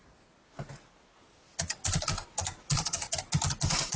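Typing on a computer keyboard: a quick, uneven run of keystrokes that starts about halfway through and keeps going.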